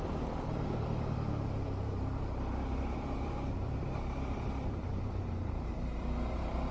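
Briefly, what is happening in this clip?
Suzuki V-Strom 650 XT's 645 cc V-twin engine running under way, with steady road and wind rumble.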